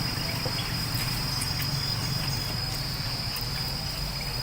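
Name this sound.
insects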